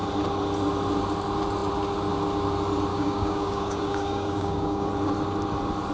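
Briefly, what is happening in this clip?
Commuter train carriage giving off a steady mechanical hum, several held tones over an even rumble, with no change in pitch or level.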